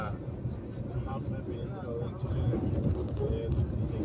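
Steady low rumble of a moving passenger train, heard from on board while it runs past a train on the next track, with voices talking over it.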